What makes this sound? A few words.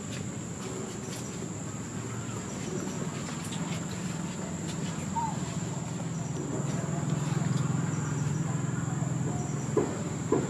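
insect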